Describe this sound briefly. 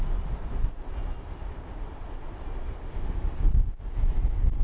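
Strong wind buffeting the microphone in loud, uneven gusts, over the sound of a regional passenger train crossing a rail bridge.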